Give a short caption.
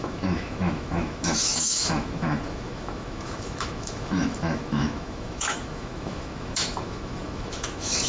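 Close-up eating sounds: mouth chewing of soft food in short runs, with a metal fork and knife scraping and clicking against a clear baking dish.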